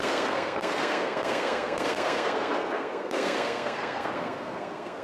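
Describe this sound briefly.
Aerial firework shells bursting one after another, each sharp boom trailing off in a long echoing rumble and crackle.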